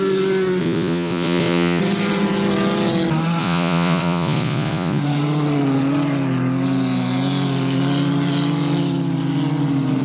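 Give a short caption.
Race car engines running hard on an ice track, several engine notes holding and shifting in pitch as the cars lap.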